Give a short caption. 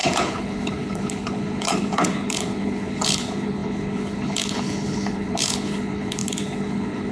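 Scattered light metallic clicks and taps of hand tools against a clamshell grill's stainless-steel platen and frame while its adjusters are wound and the L-shaped gapping tool is slid in to set the platen gap.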